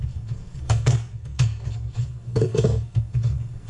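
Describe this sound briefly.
Irregular plastic clicks and knocks of a laptop being taken apart by hand, its case and keyboard being handled and unclipped, over a low steady hum.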